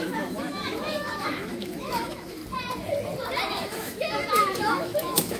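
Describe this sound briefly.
Children playing, their voices calling out and chattering over one another.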